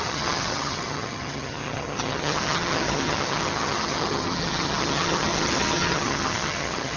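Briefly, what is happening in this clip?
Small sea waves breaking and washing up onto a sandy beach.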